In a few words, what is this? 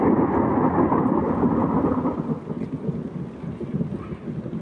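thunder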